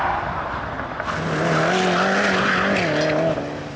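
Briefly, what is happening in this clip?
Rally cars being driven hard through corners on a circuit: engines revving up and down through gear changes, with tyres squealing as they slide.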